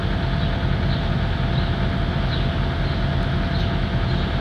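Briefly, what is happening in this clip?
Heavy excavator's diesel engine idling steadily, a constant low rumble with a steady whine above it.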